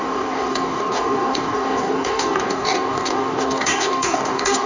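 Metal spoon stirring and scraping thick starch paste in a stainless steel saucepan, with sharp clinks of the spoon against the pan, three of them close together near the end, over a steady hum.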